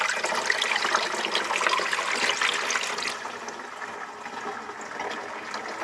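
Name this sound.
pouring water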